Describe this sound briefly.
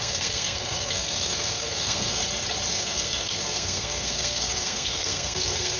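Kitchen faucet running steadily, water pouring into the sink and down through the basket-strainer drain, heard from the cabinet under the sink.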